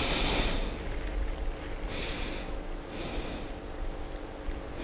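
A person breathing: several short, airy puffs of breath about a second apart.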